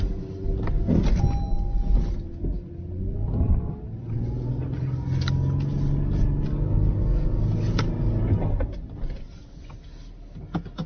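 2020 Toyota 4Runner's 4.0-litre V6 engine running under throttle as the truck pushes up a hairpin through deep snow. The pitch wavers, and about nine seconds in the engine drops back as the driver lets off. Scattered light clicks and knocks are heard throughout.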